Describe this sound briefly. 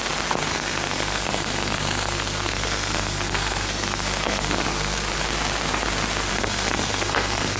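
Steady hiss and low electrical hum with scattered faint clicks: the background noise of an old film soundtrack.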